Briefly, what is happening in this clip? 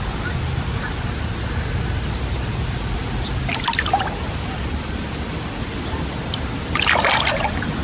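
Lake water trickling and lightly splashing as a largemouth bass is released by hand at the surface.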